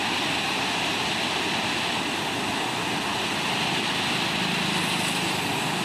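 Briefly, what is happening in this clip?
River water pouring over a long low weir and rushing through rapids between rock shelves: a steady, even rush of water.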